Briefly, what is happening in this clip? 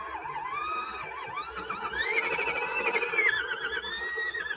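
Electric motors and gearing of scale RC crawler trucks whining.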